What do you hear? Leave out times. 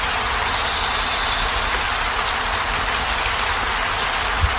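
A steady hiss like rain, unchanging throughout.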